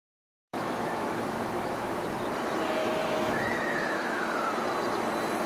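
After about a second of silence, a JR West 223 series electric train pulls out of the station, with steady running noise. Near the middle, a whine glides down in pitch.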